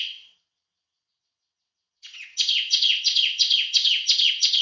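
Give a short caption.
Bar-winged prinia (ciblek) singing.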